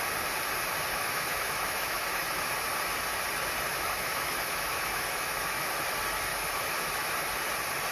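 Gas burner flame hissing steadily under a ring stand, heating magnesium sulfate hydrate to drive off its water of hydration.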